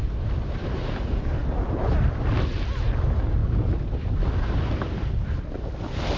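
Wind buffeting a camera microphone, a steady low rumble. It turns hissier in surges around two and a half seconds in and again near the end.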